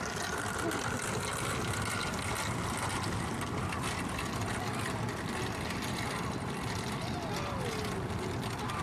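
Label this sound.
ambient noise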